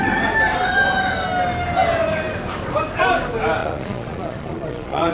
Morocco, Marrakesh, Marokko - chicken market
At the northern edge of the Djemaa el Fna in the maze of boutiques with leather sandals, cloths, crockery and argan oil there is in a small backyard, quite surprisingly, a chicken market that does not fit into the other tourist traffic. Dust from chicken feathers takes one's breath away.